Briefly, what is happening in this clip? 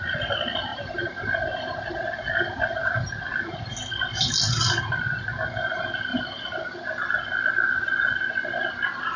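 Handheld electric facial massager running, a motor hum that swells and fades as it is moved over the face.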